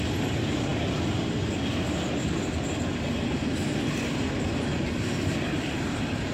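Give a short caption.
Freight train of covered hopper cars rolling past: a steady rumble of steel wheels on rail with clickety-clack over the rail joints.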